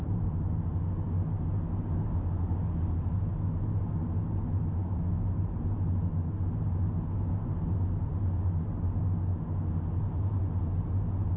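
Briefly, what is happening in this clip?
Steady road and engine noise of a car driving at about 70 km/h through a road tunnel, heard from inside the cabin as an even low rumble.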